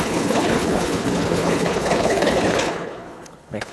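The small DC drive motors in a wheeled robot base whirring steadily as it drives for about three seconds, then winding down.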